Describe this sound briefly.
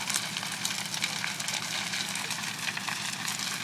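Burning wooden house crackling, with frequent sharp pops scattered throughout, over the steady low hum of an idling engine.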